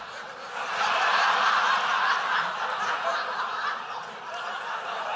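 Theatre audience laughing, the laughter swelling about half a second in and carrying on.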